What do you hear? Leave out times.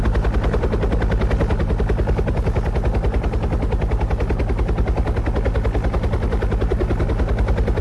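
Quadcopter drone's motors and propellers running steadily: an even, fast-fluttering hum with a low pitched tone, unchanging throughout.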